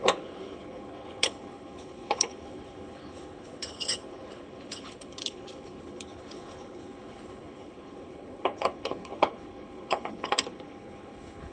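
Short metallic clicks and clinks from a wrench tightening the oil line union nuts to torque. They come singly at first, then in quick runs of several about three-quarters of the way through, over a faint steady hum.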